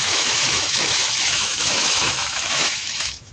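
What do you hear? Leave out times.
Handfuls of leafy green plants being grabbed and pulled by hand close to the microphone.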